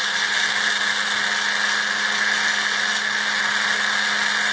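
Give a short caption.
CNC router spindle running steadily as its small end mill engraves letters into painted wood.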